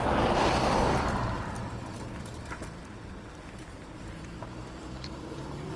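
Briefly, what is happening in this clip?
Street traffic.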